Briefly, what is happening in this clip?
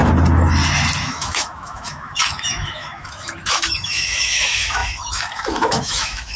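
Homemade metal drawer under a ute tray, running on nylon strips and rollers, being pushed and worked in its runners.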